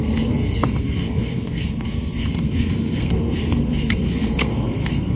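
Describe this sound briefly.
Night insects chirping in a steady pulsing drone over a low rumble, with a few sharp pops from a small wood fire crackling in a fire pit.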